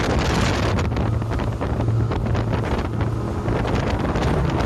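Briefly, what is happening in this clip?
Three Evinrude E-TEC G2 300 two-stroke V6 outboards running hard at speed, a steady engine drone under loud wind rushing over the microphone and the hiss of the wake.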